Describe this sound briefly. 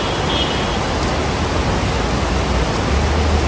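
Heavy rain pouring onto paving stones and streets, a steady dense hiss with a low rumble underneath.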